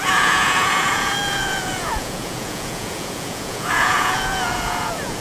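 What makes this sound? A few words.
scream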